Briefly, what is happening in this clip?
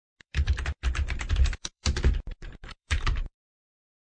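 Computer keyboard being typed on.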